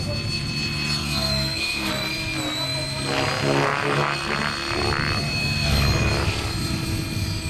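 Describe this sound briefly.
Kasama Srimok radio-controlled model helicopter in flight.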